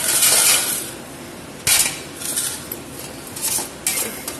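Stainless steel box grater being handled in a perforated stainless steel basin: a scraping, rustling stretch, then one sharp metal clank about two seconds in, and a few light clicks near the end.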